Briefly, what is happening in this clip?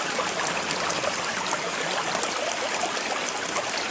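Steady rushing-water noise like a flowing stream, even and unbroken throughout.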